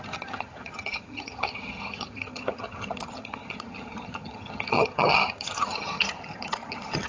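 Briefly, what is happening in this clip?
Close-miked eating: wet chewing, lip smacks and crunchy bites of rotisserie chicken, in short irregular bursts.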